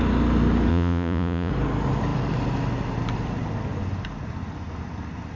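A passing boat's motor running with a steady hum, fading away as the boat moves off down the river.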